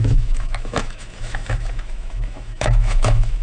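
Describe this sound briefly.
A small cardboard trading-card box and its plastic wrap being handled and opened by hand.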